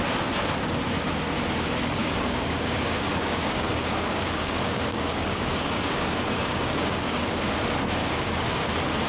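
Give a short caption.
Heavy rain beating on a vehicle's roof and windscreen, heard from inside the cabin.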